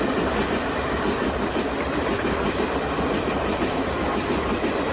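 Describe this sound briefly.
Passenger train running past, its coaches' wheels clattering over the rail joints in a steady, rapid rhythm.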